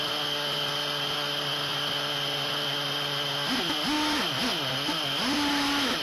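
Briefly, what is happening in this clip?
Small two-stroke nitro glow engine (SH PT21-P3, 3.48 cc) of a 1/8-scale RC buggy running at high revs, heard close up from the car itself.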